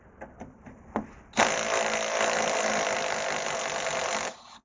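Cordless power driver spinning a 5 mm hex bit in a Bilstein strut's threaded piston shaft, starting about one and a half seconds in and running steadily for about three seconds before stopping. It is driving the piston shaft into the strut to release the damper cartridge from the outer strut body. A few light clicks of handling come before it.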